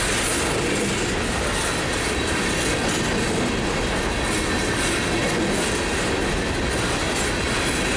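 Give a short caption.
Hopper cars of a loaded coal train rolling steadily past close by: continuous noise of steel wheels on rail, with a faint thin squeal from the wheels.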